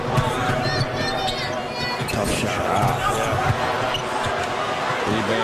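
Live basketball game sound in a large arena: the ball dribbling on the hardwood floor, sneakers squeaking, and a steady crowd din.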